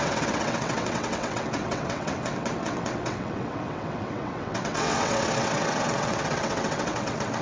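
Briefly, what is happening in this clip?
Pneumatic robot arm moving under a 5 kg load: its control valves chatter in trains of rapid clicks, alternating with long hissing bursts of compressed air venting.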